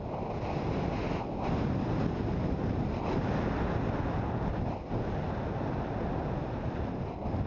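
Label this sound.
wind noise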